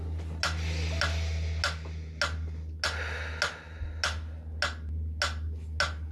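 Metronome clicking at a steady beat of about 100 beats a minute, one sharp click every six-tenths of a second, over a low steady hum.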